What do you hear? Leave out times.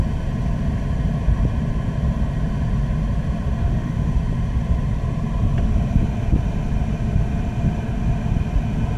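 Steady low rush of air flowing over a glider's canopy, heard from inside the cockpit, with no engine. A few brief crackles stand out, a flaw in the recording.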